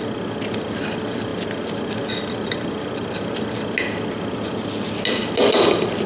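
A knife scraping and cutting flesh from shark jaws on a plate, with faint scrapes and small ticks. There is a sharp click about three and a half seconds in, then the knife clatters down onto the plate in a few loud clacks near the end.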